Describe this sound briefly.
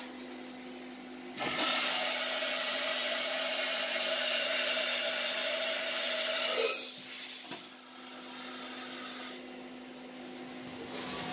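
Mazak VTC-20B vertical machining center running a program dry, with no cutting.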